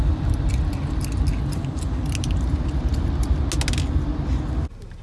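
Small dog licking and chewing, with light clicks and metallic jingles, over a low steady rumble that cuts off suddenly about four and a half seconds in.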